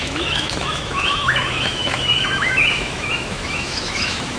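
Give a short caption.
Birds singing.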